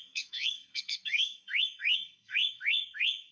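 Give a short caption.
Sooty-headed bulbul singing.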